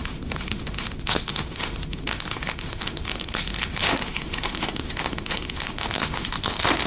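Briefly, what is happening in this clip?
Foil wrapper of a 2020 Topps Chrome baseball card pack crinkling and tearing as gloved hands rip it open and peel it off the cards.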